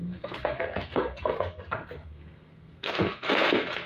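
Light taps and knocks of cardboard product boxes being handled and set down, then, about three seconds in, the crinkling rustle of a plastic bag being picked up.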